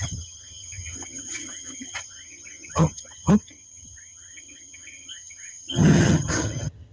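Night insect chorus, a steady high-pitched trilling, with many short falling chirps throughout. Two sharp knocks come about three and three and a half seconds in, and a loud burst of rustling handling noise follows near the end before the sound cuts off abruptly.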